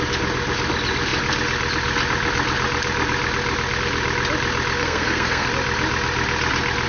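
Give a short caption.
Engine of a GAZ-69 special 4x4 idling steadily.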